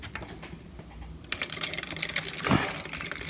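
Plastic action figures being handled and moved on a wooden table: a quick run of light plastic clicks and taps, with one heavier knock about three-quarters of the way through.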